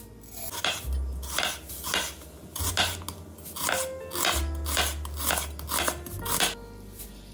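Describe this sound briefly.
A chef's knife slicing a halved onion on a bamboo cutting board.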